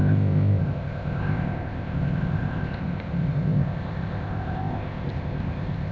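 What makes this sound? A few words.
truck engine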